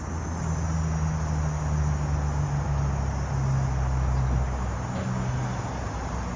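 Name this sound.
insects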